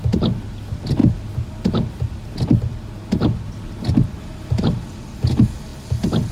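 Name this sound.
car mechanism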